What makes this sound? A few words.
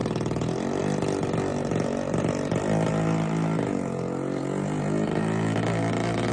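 three-wheeler engine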